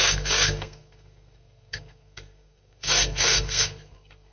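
Aerosol switch cleaner sprayed through its red extension straw into the clock radio's switches in short hissing bursts: two near the start and three more about three seconds in.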